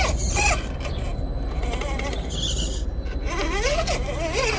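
Absima Sherpa RC crawler's electric motor and gearbox whining in low gear as it creeps up stone slabs, the pitch rising and falling with the throttle. The whine dies away for about two seconds in the middle and picks up again near the end.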